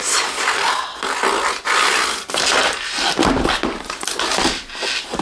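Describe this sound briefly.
Fingernails tapping and scratching on a corrugated cardboard shipping box, with packing tape being slit and peeled by a small cutter so that the tape crackles and tears.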